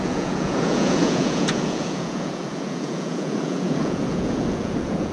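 Ocean surf washing against a rock ledge: a steady hiss of foaming whitewash.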